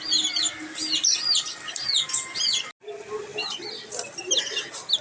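Chicken chicks peeping: a rapid run of short, high, arched cheeps repeated several times a second, with a brief break a little past halfway.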